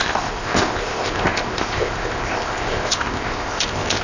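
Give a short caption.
Wood fire crackling, with scattered sharp pops over a steady hiss.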